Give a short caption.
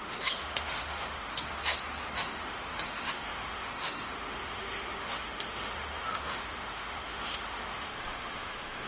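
Small hand file scraping along the edges of machined billet 6061 aluminium brackets in short, irregular strokes, with sharp metallic clinks as the part is handled, over a steady low hum.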